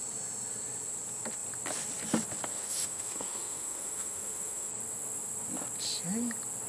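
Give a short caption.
Steady high-pitched chorus of insects, with a few brief rustles and taps as paper inserts and a cardboard box are handled.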